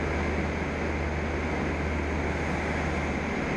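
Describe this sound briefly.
Cabin noise of a Mercedes-Benz Conecto G articulated city bus under way: a steady low engine hum under a rumble of road and body noise. The low hum shifts in pitch and level several times.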